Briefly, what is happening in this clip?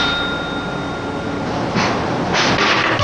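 Chrome service bell slapped by hand.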